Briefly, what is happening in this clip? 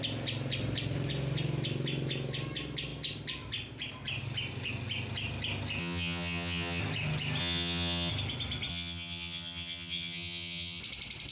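Fischer's lovebird giving its long 'ngekek' chatter.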